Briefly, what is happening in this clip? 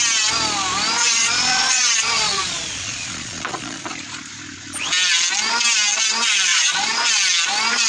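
Handheld electric planer shaving a wooden plank, its motor whine dipping and rising in pitch with each back-and-forth stroke as the blade bites and lifts.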